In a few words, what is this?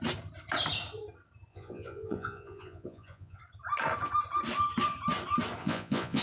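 tapping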